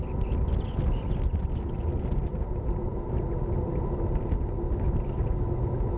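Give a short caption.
Wind rushing over a bike-mounted action camera's microphone as a road bike rides at speed: a loud, steady low rumble.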